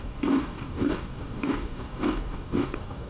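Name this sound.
chewing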